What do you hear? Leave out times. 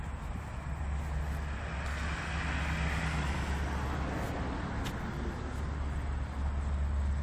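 Steady outdoor rumble and hiss, strongest in the low end.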